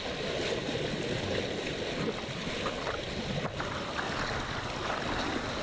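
Strong creek current rushing and splashing around a person sitting in white water, heard loud and steady from a camera held just above the churning surface.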